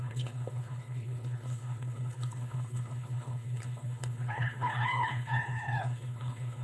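A rooster crowing once, about four and a half seconds in: a few short rising-and-falling notes ending in a longer arched one.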